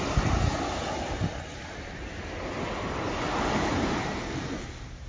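Small waves breaking and washing up a sandy beach, in two surges about three seconds apart, with wind buffeting the microphone in low thumps.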